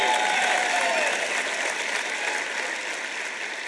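A large audience applauding, the clapping gradually dying away, with a few voices calling out near the start.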